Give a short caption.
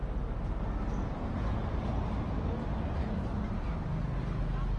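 Road traffic passing close by.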